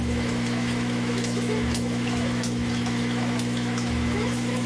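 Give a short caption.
Steady electrical hum and hiss with scattered crackling clicks, the noise of an old home-video tape recording; no clear sound from the scene itself.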